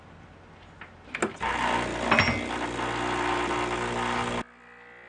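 Portafilter knocking into the group head of a home espresso machine, then the machine's pump buzzing steadily for about three seconds as the shot starts, cutting off suddenly.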